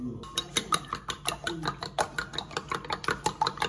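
A metal utensil beating quickly against a ceramic bowl as something is whisked in it, about seven clicks a second, starting about half a second in.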